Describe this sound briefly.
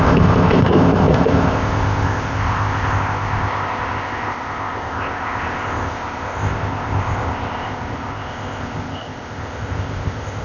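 Road traffic.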